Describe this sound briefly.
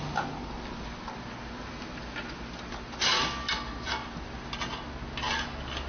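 Sheet-metal computer power supply case being handled and its top cover lifted off: a series of metallic clinks and knocks.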